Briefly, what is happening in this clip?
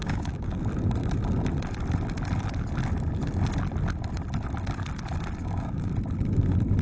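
Mountain bike ridden fast, heard from a camera on the bike: continuous tyre rumble and rattling of the bike, with wind rushing over the microphone.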